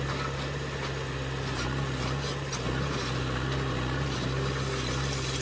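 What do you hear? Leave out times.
Diesel engine of a JCB 3DX backhoe loader running steadily, with loose stones clattering and scraping as the bucket works through a rock pile.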